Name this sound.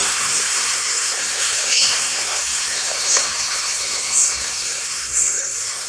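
bird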